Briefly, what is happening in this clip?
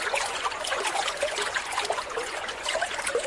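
Water trickling steadily with a light bubbling crackle.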